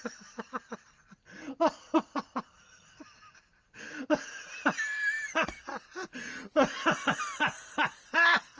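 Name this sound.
laughter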